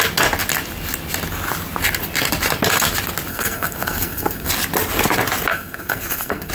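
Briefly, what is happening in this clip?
Paper pages of a CD booklet being handled and turned by hand: faint rustling and flipping in short, irregular strokes.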